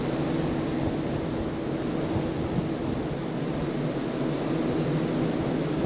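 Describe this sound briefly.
Passenger ferry under way at sea.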